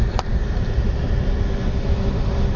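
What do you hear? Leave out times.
Steady low rumble of a car's engine and tyres heard from inside the moving car, with city traffic noise around it.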